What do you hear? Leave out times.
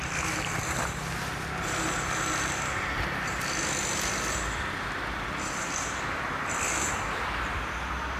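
Steady road traffic noise: a vehicle engine running with a low, continuous hum under the general sound of the road.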